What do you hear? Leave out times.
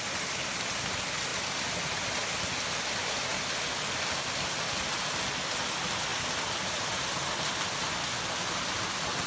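Small waterfall splashing onto rocks and a shallow stream running over stones.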